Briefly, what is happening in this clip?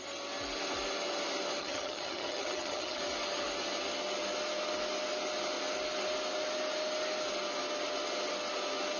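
Electric mixer grinder's motor grinding whole spices (cinnamon, dried ginger, cardamom, black pepper) to powder in its small steel jar. After a few light knocks, it runs in two goes: a short burst that winds down falling in pitch.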